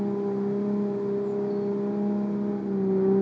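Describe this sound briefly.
Toyota Land Cruiser 80 Series engine pulling under load up a steep, rutted clay climb.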